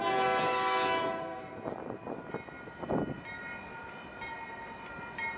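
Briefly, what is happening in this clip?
Freight train running past with rumble and wheel clatter.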